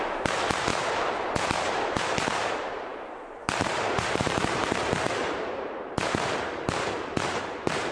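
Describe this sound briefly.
Ground firework battery firing: a dense run of sharp cracks and bangs over a continuous crackling hiss.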